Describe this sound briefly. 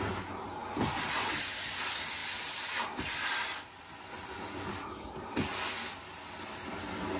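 Hot-water extraction carpet-cleaning wand hissing as it sprays and sucks water from the carpet. The hiss comes and goes in repeated strokes over a steady low hum from the vacuum line.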